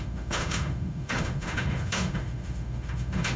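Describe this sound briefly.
Irregular clicks, taps and light rattles of plastic and thin metal parts being handled on a stripped LCD TV backlight panel.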